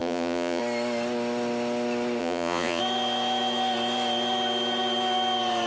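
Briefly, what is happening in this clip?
Small two-stroke engine of a handheld gas lawn tool running near full throttle with a steady high whine.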